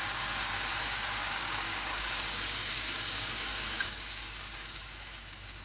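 Water poured into a hot pan of mutton browning in oil, setting off a loud, steady sizzle. It drops sharply about four seconds in and then dies down.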